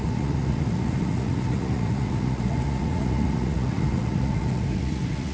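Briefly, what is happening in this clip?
Airliner cabin noise with the engines running on the ground: a steady low rumble and a faint steady whine.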